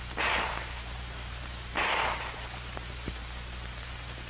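Two handgun shots about a second and a half apart, the second louder, over a steady low hum from the old film soundtrack.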